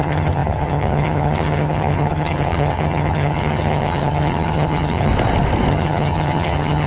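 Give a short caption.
Steady rush of wind buffeting the microphone of a camera mounted on a moving bicycle, with the bike's tyres rolling on asphalt.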